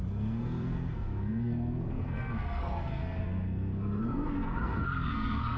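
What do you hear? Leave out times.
A BMW E46 drifting, heard from inside the cabin.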